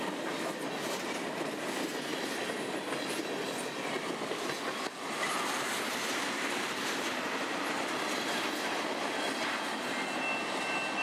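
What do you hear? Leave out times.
Freight cars of a long train rolling past close by: a steady rumble of wheels on rail, with a regular clickety-clack of wheels over rail joints.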